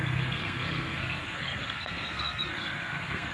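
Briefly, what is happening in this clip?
Small birds chirping repeatedly in short high calls over a steady outdoor background hiss and low rumble.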